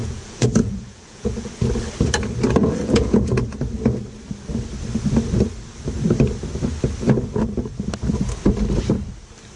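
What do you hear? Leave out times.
Irregular knocks, clunks and rubbing of gear being handled in a Kevlar canoe as the portage yoke is set up, picked up loudly through the hull, over a heavy low rumble.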